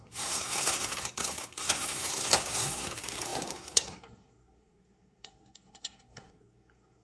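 Carriage of a Singer 328 Memo-matic knitting machine with its SRP 60N ribber pushed across the needle beds to knit one row. It makes a dense run of clicking and rattling for about four seconds, then a few faint clicks.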